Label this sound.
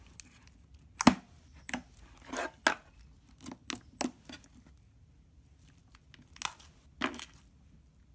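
slime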